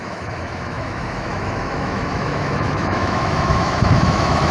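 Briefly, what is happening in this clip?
A large tour bus driving past.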